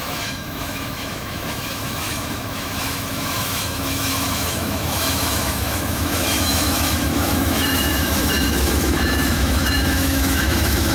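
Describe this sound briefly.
A GE P42DC diesel-electric locomotive's V16 diesel engine and rumble approaching, growing steadily louder as the train draws near.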